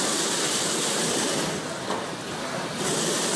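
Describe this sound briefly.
Trumpf TruPunch punching machine punching a copper sheet: a fast, loud run of rapid strikes.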